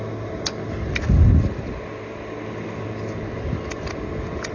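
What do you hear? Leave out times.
Battery-powered portable fan running with a steady hum, with scattered small clicks of tools and parts being handled on a hydraulic cab-jack pump and a few low thumps.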